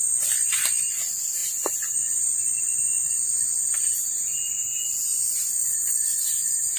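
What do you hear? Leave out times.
Steady high-pitched drone of tropical forest insects.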